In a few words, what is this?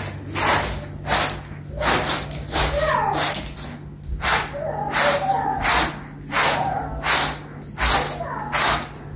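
broom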